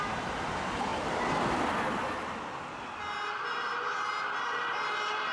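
Siren of a London ambulance, a Mercedes-Benz Sprinter fitted with a Whelen Alpha siren, wailing over city traffic noise. About two and a half seconds in, the sound cuts to a cleaner, steady siren tone with many overtones and no traffic noise beneath it.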